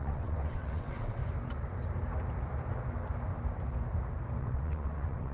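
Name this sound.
background noise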